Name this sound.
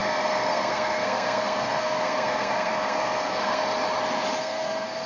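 carpet cleaner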